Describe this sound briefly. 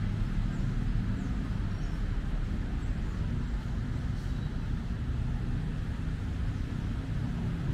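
Steady low rumble of motor vehicle traffic, engines running close by.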